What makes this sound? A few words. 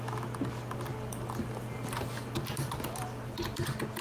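clicking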